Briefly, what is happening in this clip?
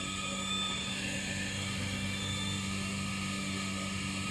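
Electric blower on a homemade wood gasifier running with a steady hum, drawing air through the freshly lit charge to make gas.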